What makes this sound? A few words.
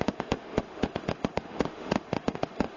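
gunfire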